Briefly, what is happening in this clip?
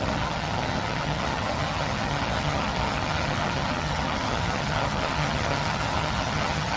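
Rows of tall fountain jets falling and splashing into a pond basin: a steady rush of falling water.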